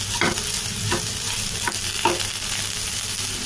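Sliced bitter gourd and onions sizzling in oil in a pan while a wooden spatula stirs them, with a few sharp scrapes of the spatula against the pan in the first half.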